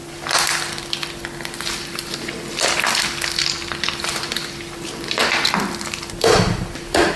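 Slime squeezed and stretched between the hands: about five wet, crackling squelches a second or two apart, the last two the loudest. A faint steady hum runs underneath.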